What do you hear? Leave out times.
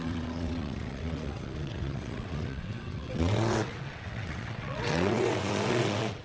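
Monster truck engine revving hard over and over, its pitch climbing and dropping several times, with a handful of short, louder surges as it throws up dirt.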